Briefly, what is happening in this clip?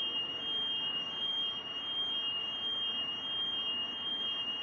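Jet airliner engine noise heard through terminal window glass: a steady rumble under a high, even whine.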